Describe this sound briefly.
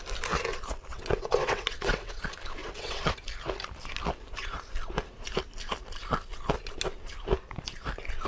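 Close-miked biting and crunching of soft shaved ice dusted with matcha powder: many quick, irregular crunches as mouthfuls are chewed, with a metal spoon scooping ice in a steel bowl now and then.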